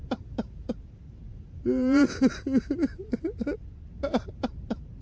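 Mostly speech: a man's voice speaks briefly about one and a half seconds in, with scattered short clicks before and after it.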